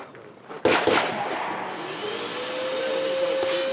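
Two sharp knocks about a second in, then a loud, steady rushing of air from a blower, with a steady motor whine setting in about halfway through.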